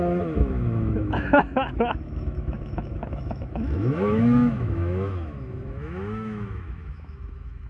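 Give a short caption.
Snowmobile engine revving up and down in repeated bursts as it is worked through deep powder.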